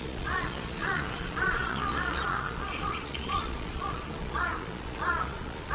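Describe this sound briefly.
A bird calling over and over.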